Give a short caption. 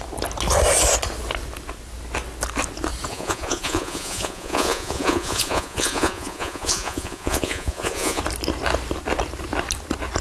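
Close-miked mukbang eating sounds of two people eating rice, grilled rockfish and side dishes: chewing, smacking and crunching, with many short clicks. There are several louder bursts.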